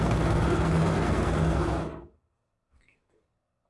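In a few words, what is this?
sewing machine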